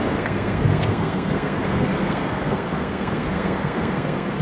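Steady rushing of a fast, high-running river.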